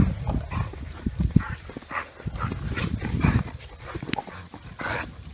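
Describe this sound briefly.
A dog panting and sniffing close by in short, irregular huffs, over a low rumble.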